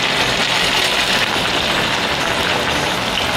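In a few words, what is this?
frying pan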